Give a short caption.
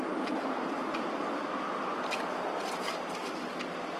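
Steady outdoor background rumble with scattered short, sharp crackles of dry leaf litter as a long-tailed macaque rummages and handles things on the ground.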